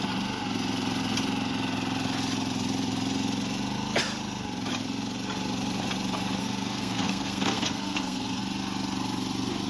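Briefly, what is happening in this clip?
Mini excavator's small engine running continuously.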